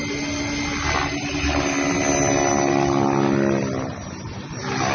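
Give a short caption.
KDS Agile 5.5 electric radio-controlled helicopter in flight: a steady whine from its motor and rotors.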